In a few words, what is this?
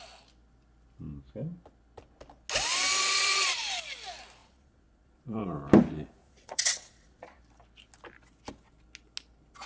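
cordless drill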